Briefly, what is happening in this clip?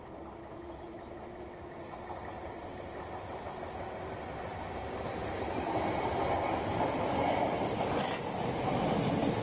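A South Western Railway electric multiple unit passing.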